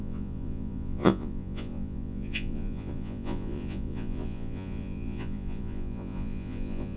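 Someone drinking from an aluminium drink can, with small mouth clicks and swallows, and a sharp knock about a second in and a smaller one a second later, over a low steady hum.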